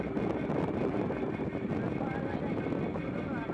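A road vehicle in motion: steady running and road noise, with wind buffeting the microphone. Faint voices can be heard under it.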